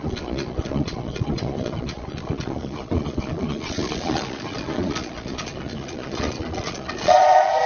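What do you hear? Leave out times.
Small industrial steam tank locomotive running along the track with its wagons, its wheels and running gear clicking and clanking.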